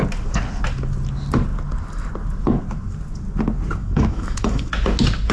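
Irregular light taps and clicks as paint protection film is handled and pressed into place on a truck fender, over a steady low hum.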